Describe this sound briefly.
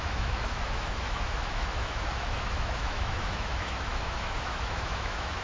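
Steady rainfall. A low rumble.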